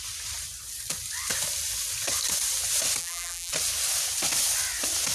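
Short-handled blade chopping through green fodder grass stalks near the ground: about a dozen sharp, irregularly spaced strikes over a faint rustling hiss.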